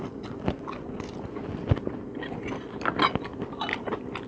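Close-up chewing and mouth sounds of a person eating king crab meat, with many scattered small sharp clicks. Near the end, a fork and knife are worked on the plate.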